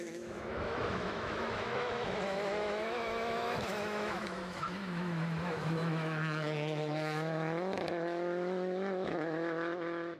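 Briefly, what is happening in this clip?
Hill-climb race car engines at full throttle, revs climbing and falling again and again through gear changes.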